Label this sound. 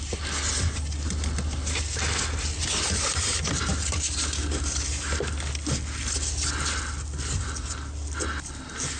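hand handling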